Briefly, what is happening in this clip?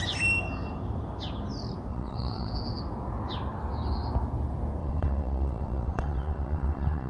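Small birds chirping: scattered short high chirps.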